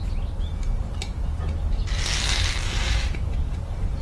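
Hands fitting a plastic snap-in clip onto a black steel bumper trim plate: a few faint clicks and a brief rustling scrape lasting just over a second, about two seconds in.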